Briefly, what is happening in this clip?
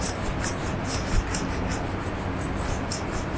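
Whiteboard eraser wiping marker off a white board in quick repeated strokes, faint.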